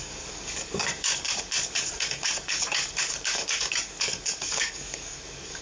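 A tarot deck being shuffled by hand: a quick, even run of light card slaps, about six a second, starting about half a second in and stopping shortly before the end.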